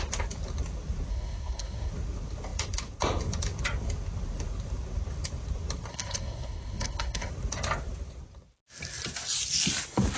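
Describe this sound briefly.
Wood fire burning inside a Napoleon cast-iron wood stove.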